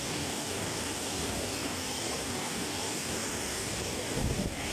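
Steady rush of water pouring through a sluice gate's steel grille and over concrete. A brief low rumble about four and a half seconds in.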